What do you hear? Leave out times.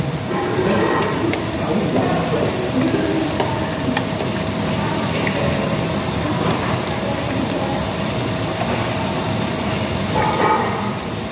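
Meat sizzling steadily on a tabletop grill pan, a continuous hiss, with a faint steady hum underneath and a few short clinks of metal utensils against the pan.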